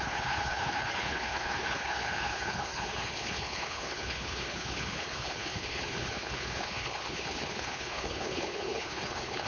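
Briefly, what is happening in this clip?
Motorboat engine running steadily while the boat cruises, with a steady high whine over a rushing hiss of wind and water.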